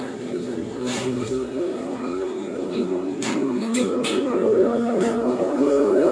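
A motor running steadily, a hum of several pitched tones that slowly grows louder, with a few sharp ticks.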